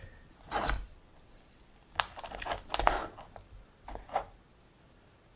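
Chef's knife cutting through smoked baby back ribs on a plastic cutting board: four or five short cuts, two of them with a sharp tap as the blade meets the board.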